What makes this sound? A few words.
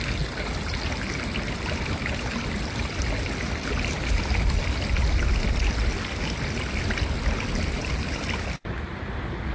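stream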